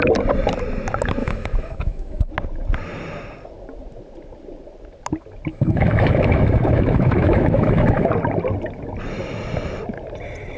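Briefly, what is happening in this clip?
Scuba diver breathing through a demand regulator underwater.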